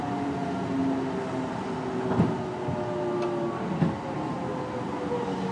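Kintetsu 1420 series train's Mitsubishi GTO-VVVF inverter and traction motors whining in several tones that slide slowly down in pitch as the train slows, over steady running noise. Two short knocks come about two and three and a half seconds in.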